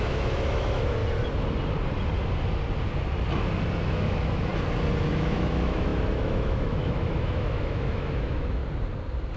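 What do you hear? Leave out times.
Yamaha MT-07's parallel-twin engine running under heavy wind rush on a helmet-mounted camera as the bike slows from road speed to a crawl.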